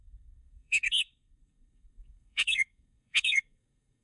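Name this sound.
bulbul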